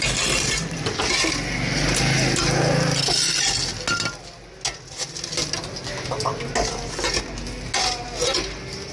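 A metal hoe chopping and scraping at packed soil and tree roots, with sharp clinks and knocks. There is a stretch of steady scraping in the first few seconds, then single strikes, some loose dirt falling.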